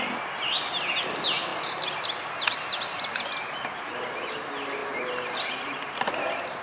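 A songbird singing a quick run of varied chirping phrases for about three seconds, over a steady outdoor background hiss. A few faint clicks come near the end.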